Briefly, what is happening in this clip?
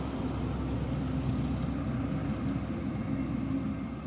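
A diesel locomotive in SNCF Fret livery, hauling yellow infrastructure vehicles, passes at moderate speed.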